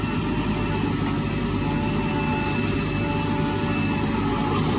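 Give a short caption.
JCB 3DX backhoe loader's diesel engine running steadily under load with a steady whine, as the backhoe bucket digs into stony earth. Several sharp knocks and scrapes come from the bucket working the soil.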